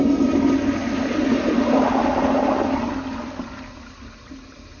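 Rushing, swirling water that starts suddenly, is loudest about two seconds in, then fades away.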